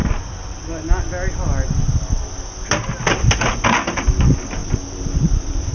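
A sickle swung at a small plastic water bottle standing on an upturned plastic bucket: one sharp hit about two and a half seconds in, then a quick run of knocks and clatters for about a second. A steady high insect drone runs underneath.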